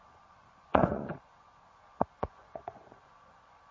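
An excavator's demolition grab breaking up a brick-and-timber building: a loud crash of breaking and falling debris about a second in, then a string of single sharp cracks and knocks.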